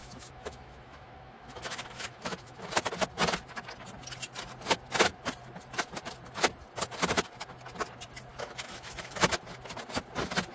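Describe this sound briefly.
Irregular clicks, knocks and light clatter of a metal storage cabinet's panels and parts being handled during assembly, over a faint steady hum.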